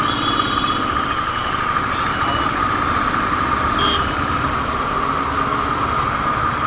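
A motorcycle riding steadily along a busy road: an even drone of engine, wind and road noise, with traffic around it and a couple of short high beeps, about half a second in and again about four seconds in.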